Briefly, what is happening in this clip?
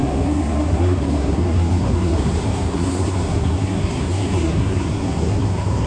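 Jet airliner engine noise on an airport apron: a steady loud rumble and hiss with a thin high whine above it.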